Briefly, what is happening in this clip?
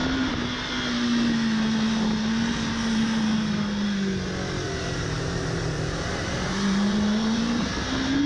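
Motorcycle engine running under load, its pitch climbing and dropping again several times as the throttle is opened and closed, over a steady rushing noise.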